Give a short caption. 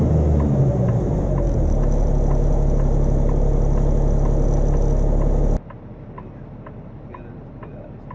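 Kenworth T880 semi truck's diesel engine revving up and falling back again and again under heavy load as it strains to pull a lowboy trailer loaded with a D10 bulldozer through wet mud.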